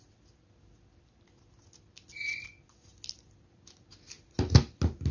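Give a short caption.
Thin plywood box panels and diamond-painting strips being handled on a wooden table.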